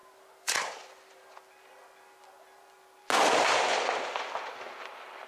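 Daytime aerial firework shells bursting overhead. A sharp bang comes about half a second in, then a louder bang a few seconds later, followed by crackling that dies away slowly.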